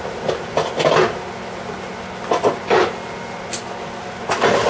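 Hard objects being handled on a workbench: a few scattered knocks and clatters, the loudest about three seconds in, with several more near the end.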